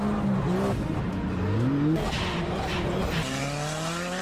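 Off-road 4x4 engines revving, their pitch climbing and dropping, then held high and easing off slightly near the end.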